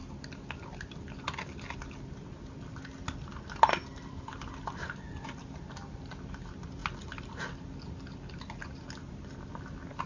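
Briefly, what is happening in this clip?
A miniature dachshund crunching lettuce and cucumber out of a plastic slow-feeder bowl.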